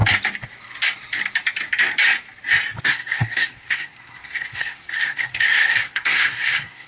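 Perforated metal strainer basket from a chiller's condenser-water strainer being handled and cleaned: irregular rattling and scraping with uneven rushes of noise and a few knocks.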